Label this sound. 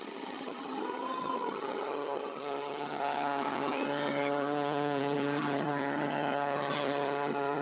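propeller plane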